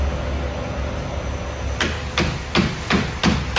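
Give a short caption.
Band sawmill machinery with a steady low hum.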